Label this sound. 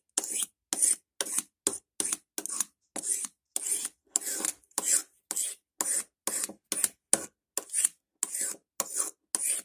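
hand scraper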